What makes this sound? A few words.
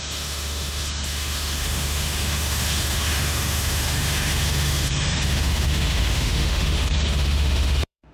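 frying food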